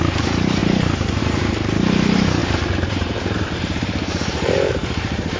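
Kayo T2 dirt bike's engine running steadily while riding off-road.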